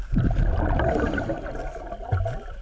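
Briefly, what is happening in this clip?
Scuba regulator underwater during an ice dive.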